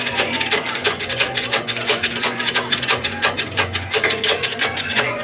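Rapid, irregular metallic clicking and clacking from a hand-worked mechanism, with the shop press brought down onto the rusted pivot pin of a Bajaj RE's front knuckle.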